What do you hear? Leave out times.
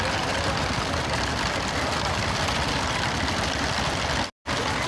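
Steady engine and road noise of a moving vehicle.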